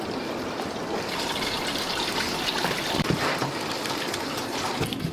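Steady rush of flowing water, with a few short knocks in the second half.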